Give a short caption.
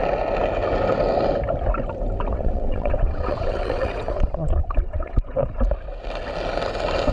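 A boat's engines running with a steady low drone.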